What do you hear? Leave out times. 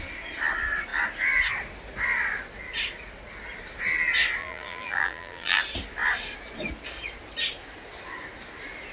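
Crows cawing over and over, with a few sharp clicks.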